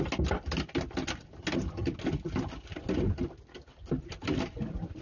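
Irregular knocks and taps of freshly caught fish and fishing line being handled on a wooden boat deck.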